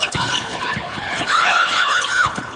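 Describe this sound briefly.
A volleyball rally in a gym: the ball is struck sharply a few times, amid players' short calls and sneaker squeaks on the hardwood court.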